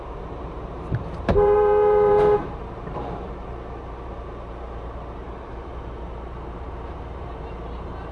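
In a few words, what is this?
car horn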